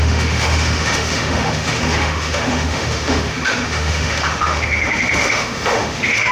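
Zebra dove (perkutut) calling. A brief high twitter comes about five seconds in, then near the end a rapid string of even notes begins, over a faint low rumble.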